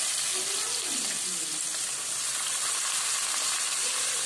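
Hot oil sizzling steadily in a metal kadai as whole spices and chopped onion fry. The sizzle drops off sharply near the end.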